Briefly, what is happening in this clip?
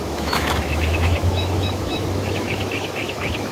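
Small birds chirping in quick short notes over a steady rush of wind on the microphone.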